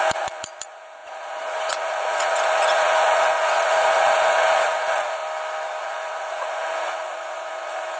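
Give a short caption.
Cutting torch slicing through the steel rim of a compost trommel drum: a steady hiss with a hum.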